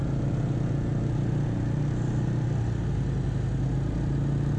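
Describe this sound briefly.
Off-road vehicle engine running steadily at trail-riding speed on a dirt track, its pitch shifting a little as the throttle changes.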